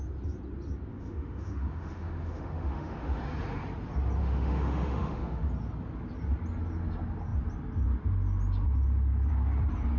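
Low rumble of street traffic, swelling as vehicles pass, with faint, rapid high peeps of nestling birds through the first half.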